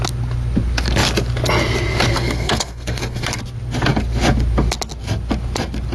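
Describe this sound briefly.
Irregular clicks, taps and light scrapes of a hand tool turning a screw out of the metal bracket under a Mercedes-Benz W202 dashboard, over a low steady hum.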